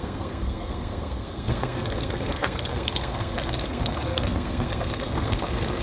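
Double-coated chicken pieces deep-frying in hot oil: dense sizzling and crackling starts suddenly about one and a half seconds in, as a piece goes into the oil, and keeps on.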